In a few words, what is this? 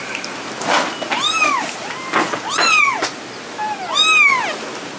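kitten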